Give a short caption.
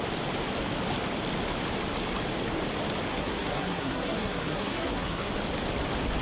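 Creek water running steadily over a small riffle, an even rushing sound.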